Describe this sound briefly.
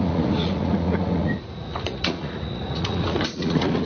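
Passenger train cabin noise.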